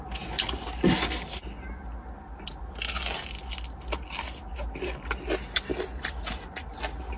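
Close-up crunching and chewing as a fried onion ring is bitten and eaten, many small wet mouth clicks. A single loud thump about half a second in.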